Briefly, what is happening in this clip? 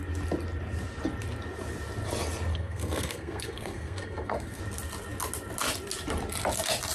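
Wet eating sounds from two people eating rice by hand.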